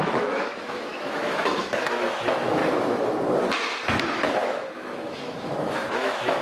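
Skateboard wheels rolling over a rough concrete floor, with a hard knock at the start and sharp clacks of the board at intervals.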